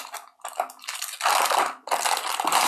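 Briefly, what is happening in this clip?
Foil wrapper of a 2020 Bowman Draft jumbo baseball card pack being torn open and crinkled by hand, in several bursts of crackling with short pauses between.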